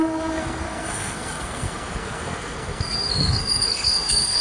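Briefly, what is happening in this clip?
RENFE class 269 electric locomotive hauling coaches past.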